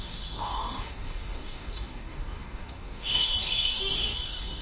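Two faint computer mouse clicks, about a second apart, over a low steady background hum.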